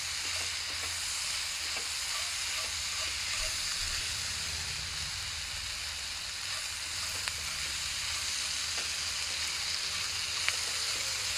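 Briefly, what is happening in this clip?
Food sizzling steadily in a pan, with a few faint ticks of a utensil against it.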